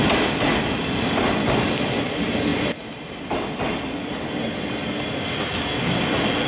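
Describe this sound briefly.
Blue Train sleeper coaches rolling past a platform as the train pulls out. There is a steady rumble, and the wheels click repeatedly over the rail joints.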